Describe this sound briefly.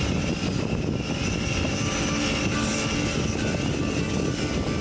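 High-pressure washer running, its water jet spraying against a steel ship's hull: a steady hissing rush over the machine's drone, with a faint wavering whine on top.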